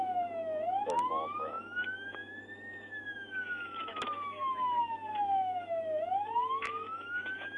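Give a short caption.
Police patrol car siren in wail mode, heard from inside the car.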